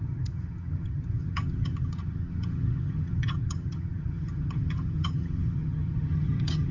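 Irregular light metallic clicks and clinks of a hand tool working on a Ford 302 V8 on an engine stand, some in quick little runs, over a steady low hum.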